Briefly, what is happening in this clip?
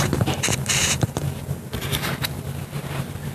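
Handling noise as a camera is picked up, moved and set down.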